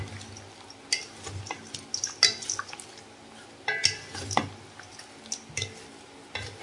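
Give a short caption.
Two wooden spatulas stirring and tossing juicy sliced green mango in a stainless steel bowl.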